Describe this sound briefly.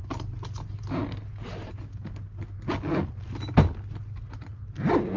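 Tools being handled and packed away: irregular scrapes, clunks and rustles of a cordless drill and a tool bag being picked up and moved, over the steady low hum of the air handler running with its new electric heat strip.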